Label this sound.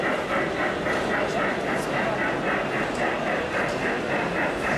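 model train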